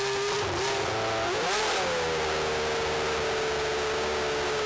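Prost Formula 1 car's Peugeot V10 engine held at steady high revs. About one and a half seconds in, the revs rise briefly, fall back and settle at a slightly higher steady pitch.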